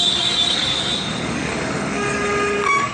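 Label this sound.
outdoor ambience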